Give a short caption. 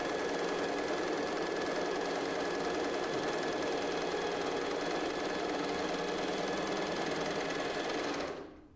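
Usha Janome Stitch Magic electric sewing machine running steadily at speed, driven by its foot control while stitching a rolled picot hem.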